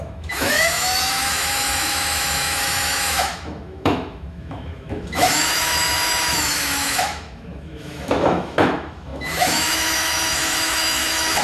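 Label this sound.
drill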